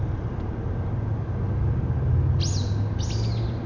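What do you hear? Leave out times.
Bird calling.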